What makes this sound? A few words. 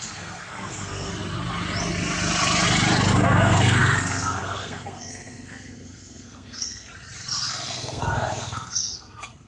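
bird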